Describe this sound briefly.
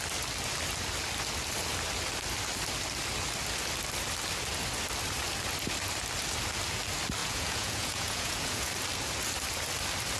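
Steady rain falling, an even hiss, with a few single sharp ticks.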